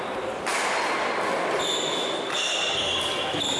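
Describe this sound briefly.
Badminton doubles rally.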